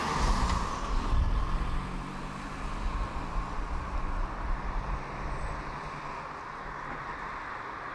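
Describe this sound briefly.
Road traffic: two cars pass by on the street.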